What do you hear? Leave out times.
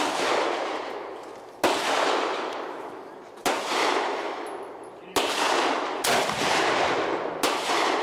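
Rifle shots at a firing range.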